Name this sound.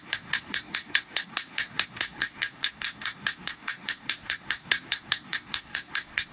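hair stacker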